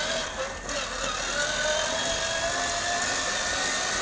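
Battery-electric Ferrari F1 ride-on toy car driving along, its motor and gearbox giving a whine that rises in pitch over the first second or so as it picks up speed, then holds fairly steady.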